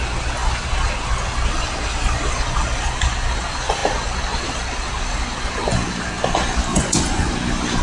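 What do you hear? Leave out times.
Room tone from a desktop recording: a steady faint hiss with a low hum, and a few small ticks.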